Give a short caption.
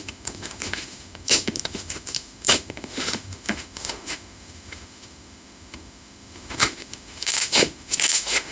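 Hands squishing and folding glossy slime, giving irregular sharp clicks and wet pops as air pockets in the slime are squeezed out.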